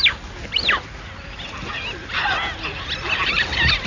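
Young baboons squealing and screeching as they scuffle: two rising-and-falling squeals about half a second apart near the start, then a burst of overlapping shrill screeches from about two and a half seconds in.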